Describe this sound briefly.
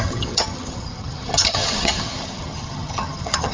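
Scattered metallic clicks and clinks of a socket and extension bar working on bolts under a car.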